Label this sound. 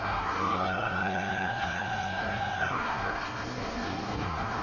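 siren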